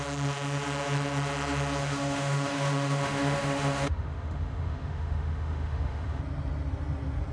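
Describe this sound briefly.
Multirotor drone's propellers humming loudly at a steady pitch.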